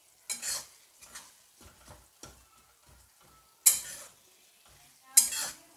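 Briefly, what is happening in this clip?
Steel spatula scraping and stirring thick, roasted onion-tomato spice masala in a metal kadhai.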